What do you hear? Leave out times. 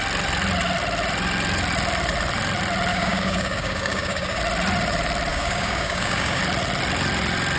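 Longarm quilting machine stitching free-motion. Its motor hum rises and falls in pitch as the stitching speed changes.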